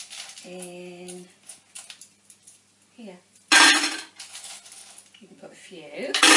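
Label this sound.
paper clips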